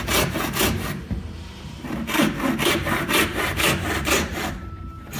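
Wooden frame saw cutting through wood in quick back-and-forth strokes, with a short pause about a second in.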